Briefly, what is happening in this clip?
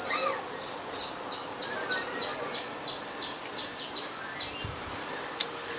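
Several birds calling.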